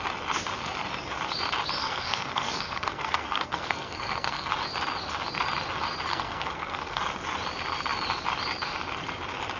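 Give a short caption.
Wood campfire burning, crackling steadily with many small pops. Runs of two to four short high chirps sound over it several times.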